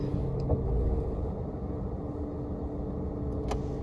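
Inside a moving vehicle's cabin: steady engine hum and road rumble, with a single sharp click near the end.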